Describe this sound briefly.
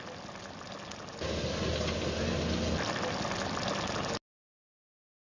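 A few light clicks of handling.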